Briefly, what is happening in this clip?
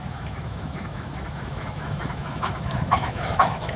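Dogs making short whines and yips as they run along a wire fence, with quick footfalls and clicks.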